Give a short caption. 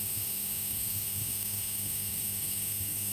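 Homemade wood-frame eight-wrap coil tattoo machine running on about 8.8 volts from its power supply.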